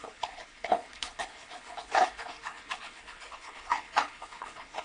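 Small scissors snipping through a plastic milk bottle, with irregular short snips and crackles of the thin plastic as it is cut and handled.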